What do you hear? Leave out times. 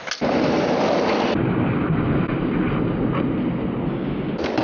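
Skateboard wheels rolling on smooth concrete.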